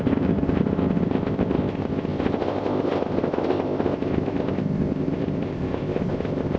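Strong wind blowing across the microphone: a steady, loud rushing noise, heaviest in the low range.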